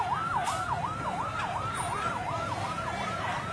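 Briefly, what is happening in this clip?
Police siren in fast yelp mode.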